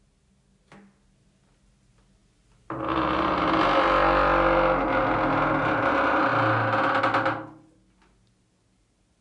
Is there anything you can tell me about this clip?
Wooden door squeak 1
Fieldrecording of a wooden bathroom door squeaking. Recorded using iPhone SE internal microphone
Door, Squeak, Wooden, close, fieldrecording, open